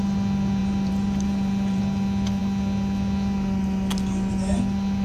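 Steady electrical hum with a few faint clicks, the clearest about four seconds in.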